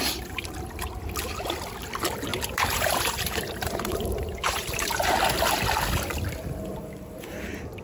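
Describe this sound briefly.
A dog pawing and stepping about in a shallow plastic kiddie pool: water sloshing and splashing in irregular bursts.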